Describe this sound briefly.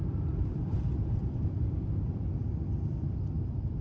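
Airbus A350-900 taking off, heard inside the cabin: the Rolls-Royce Trent XWB engines at takeoff power make a loud, steady rumble that eases slightly over the stretch.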